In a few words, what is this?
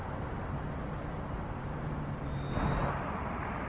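traffic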